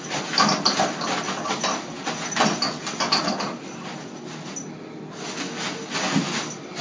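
Toilet paper rustling and crinkling in repeated short bursts as a kitten paws and pulls at it.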